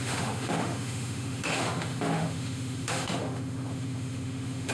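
Metal spatula scraping and knocking against a kadai while boiled eggs in thick masala are stirred: about eight short strokes at irregular spacing, over a steady low hum.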